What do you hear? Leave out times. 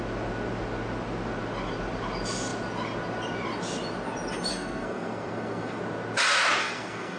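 Ichibata Electric Railway 2100-series electric train standing at a platform, its on-board equipment giving a steady low hum with a thin high tone.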